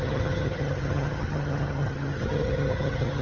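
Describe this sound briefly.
Electric go-kart motor whining as the kart is driven hard, heard from the driver's helmet over a heavy low rumble.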